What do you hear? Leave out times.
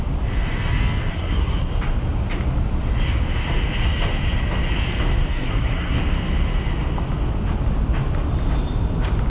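Busy city street traffic: a steady rumble of passing vehicles, with a few brief higher tones standing out in places.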